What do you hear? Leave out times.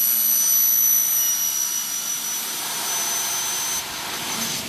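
Double-head aluminium profile mitre saw.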